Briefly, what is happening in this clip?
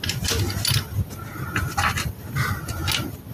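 Irregular light metallic clicks and clinks of steel rocker arms and their bolts being handled and seated onto the push rods of a Jeep 4.0 inline-six.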